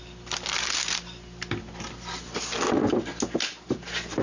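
Plastic sleeves crinkling as wood-handled lathe turning tools are handled in their wooden box, with a few light clicks and knocks of wood and steel.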